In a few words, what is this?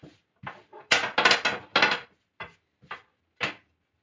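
rolling pin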